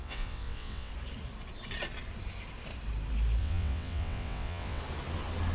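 Metal server working under a slice of crisp künefe on its metal tray: two sharp clicks against the tray and faint crunching of the crisp kadayıf crust, over a low rumble.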